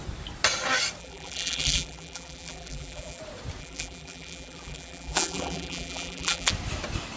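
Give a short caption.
Hand hammer striking steel on a post anvil, driving a punch held in tongs through the red-hot plough-disc blade steel to make holes.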